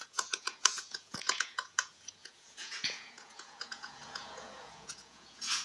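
A lop-eared rabbit gnawing a cardboard toilet-paper tube: a rapid run of crisp crunching bites for about two and a half seconds, then softer scraping as the tube is nosed and pawed about, with a brief rustle of cardboard near the end.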